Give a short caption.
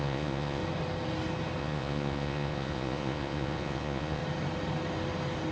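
Bobcat skid-steer loader's engine running steadily at a constant pitch, heard from indoors through a window.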